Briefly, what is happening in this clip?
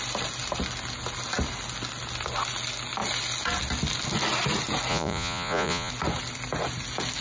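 Eggs sizzling in a nonstick frying pan as they are scrambled with a spatula.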